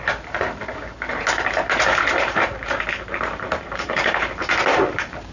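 Plastic toy packaging being handled: crackling and irregular clicks as a small plastic figure is worked free of its plastic ties and packing. The loudest snaps come about four and a half seconds in and at the end.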